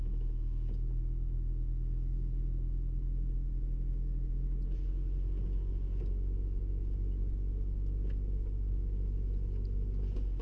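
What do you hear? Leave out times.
1998 Chevrolet Tracker's engine heard from inside the cabin, running steadily under way.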